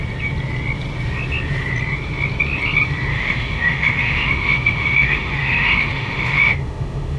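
Sound Oasis BST-80 sound machine playing a frog-chorus nature track through its small speaker: a dense chorus of high calls that stops about six and a half seconds in. A room heater hums low and steady underneath.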